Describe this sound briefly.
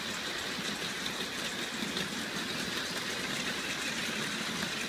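A long rake of OO-gauge model goods wagons rolling past on metal track.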